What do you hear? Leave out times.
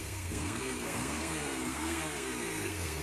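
Bajaj Pulsar single-cylinder motorcycle engines idling and being blipped repeatedly, heard through the exhaust in two separate recordings joined by a cut.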